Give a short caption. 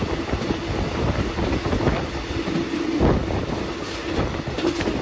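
Passenger train running along the line, heard from an open carriage window: a steady rumble and low hum of the wheels on the rails, with irregular knocks and clatters from the wheels.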